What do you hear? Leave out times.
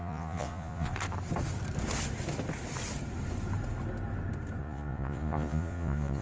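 Vehicle engine and tyres heard from inside the cab while driving slowly over a rough grass track, a steady low rumble that gradually grows louder.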